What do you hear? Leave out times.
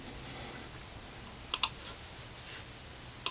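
Computer keyboard keystrokes.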